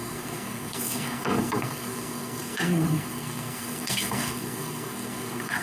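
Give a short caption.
Chicken pieces sizzling in a metal wok over a gas flame while a metal spatula stirs them, scraping and knocking against the pan at irregular intervals.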